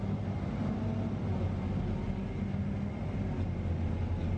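Steady cabin noise of a Scania K320UA articulated city bus under way, heard from inside: a low engine drone with road rumble.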